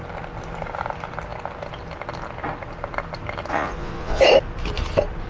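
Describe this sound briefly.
Knife blade crunching through the crisp batter crust of a fried chicken leg.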